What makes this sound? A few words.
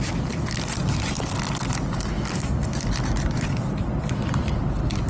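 plastic bag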